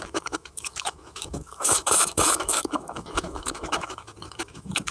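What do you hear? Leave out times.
A person chewing a crunchy green papaya salad with shredded vegetables and celery.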